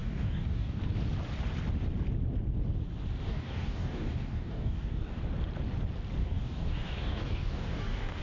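Wind buffeting the microphone in a heavy low rumble, over small waves washing and lapping against a rocky shore.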